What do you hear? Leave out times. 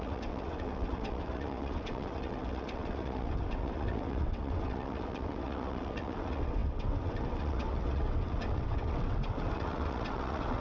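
British Rail Class 03 diesel shunter's Gardner eight-cylinder engine working as it hauls a train of coaches, with a steady low engine note, growing gradually louder as it approaches.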